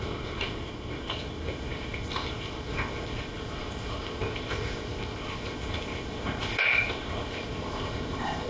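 Light clinks of plates and tableware as barbecued meat is picked apart by hand, with one sharper, louder clink about six and a half seconds in. A steady low hum sits underneath.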